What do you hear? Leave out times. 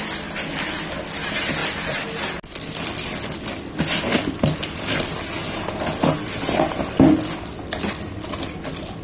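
Wire whisk mixing flour, eggs and water into a thick batter in a bowl: a steady scraping hiss, with a few sharp knocks of the whisk against the bowl.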